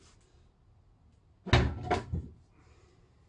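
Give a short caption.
Lister D engine being tipped over onto its side on a wheeled dolly.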